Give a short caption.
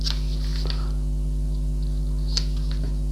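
Pages of a paper instruction booklet being turned and handled: soft paper rustles and a few light taps.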